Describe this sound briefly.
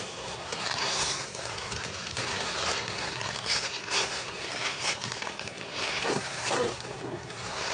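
Footsteps crunching and rustling through dry leaf litter and twigs, an irregular run of crackles and snaps.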